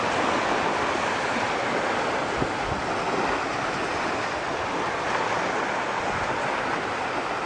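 Small waves washing steadily onto a sandy beach, with wind buffeting the microphone.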